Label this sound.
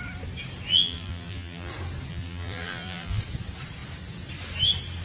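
insect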